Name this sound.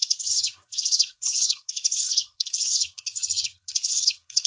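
songbird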